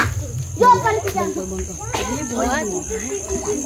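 People's voices talking and calling out, with two louder shouts near the start, over a steady high chirring of crickets.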